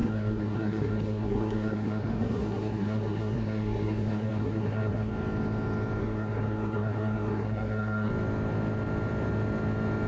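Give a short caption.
Cabin noise of an Airbus A330-300's Rolls-Royce Trent 700 engines at takeoff power as the airliner leaves the runway and climbs.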